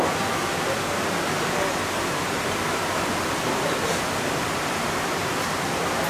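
Steady hiss of room noise, with two short clicks near the start, about half a second apart.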